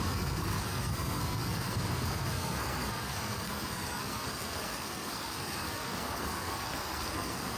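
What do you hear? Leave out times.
Steady heavy rain pouring down on trees and ground during a thunderstorm.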